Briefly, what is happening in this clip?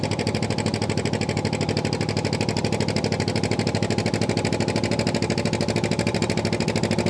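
Farm tractor engine running steadily at an even, unrevved speed, with a faint high whine that slowly drifts lower.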